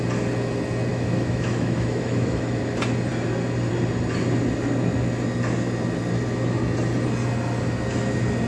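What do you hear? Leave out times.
Steady low machine hum of kitchen or ventilation equipment.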